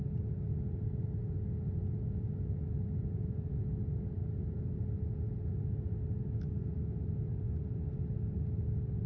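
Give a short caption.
Boeing 787-8 cabin noise heard at a window seat over the wing during the climb: a steady roar of engines and airflow with a constant hum running through it.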